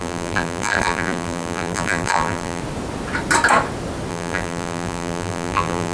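Scattered small clicks and short rustles of hands handling the wiring behind a kids' ATV headlight, the sharpest clicks about two and three seconds in.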